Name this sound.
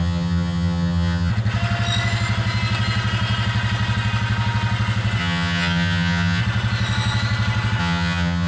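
vehicle engine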